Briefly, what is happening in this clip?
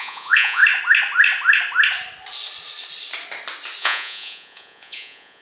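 Bornean white-rumped shama (murai batu) singing.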